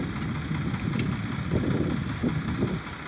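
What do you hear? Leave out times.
Ford farm tractor's diesel engine idling steadily.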